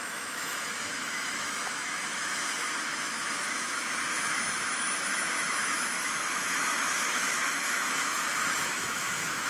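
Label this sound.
helicopter engine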